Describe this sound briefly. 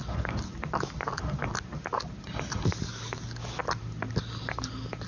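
Cane Corso puppy sucking in its sleep with its tongue out.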